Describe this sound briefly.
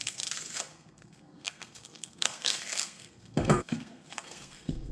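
Clear plastic wrapping and bubble wrap crinkling and crackling in short, irregular spells, with a few sharp crackles, as a plastic-wrapped seatbelt pretensioner is unpacked and handled.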